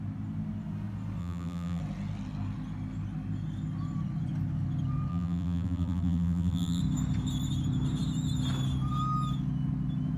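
Mercedes-AMG GT3 race car's V8 engine idling steadily during warm-up, with a few faint high chirps late on; the sound cuts off abruptly just before the end.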